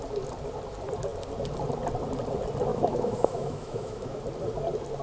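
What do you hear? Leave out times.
Scuba diver breathing through a regulator, heard underwater: a steady bubbling rumble.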